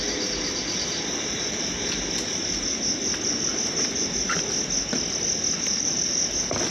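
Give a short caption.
Crickets chirring steadily in a high, finely pulsing trill.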